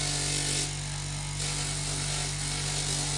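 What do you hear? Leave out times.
Bench grinder motor running with a strong steady hum, while a stone is sanded dry against its 320-grit abrasive disc. The gritty grinding hiss comes and goes, breaking off briefly several times.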